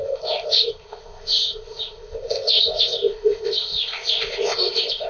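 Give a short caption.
Wild birds calling: many quick high chirps, and a lower call of short cooing notes repeated in runs of three to five.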